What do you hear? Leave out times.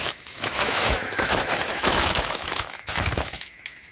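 Plastic mailer bags crinkling and rustling as they are handled and pulled open.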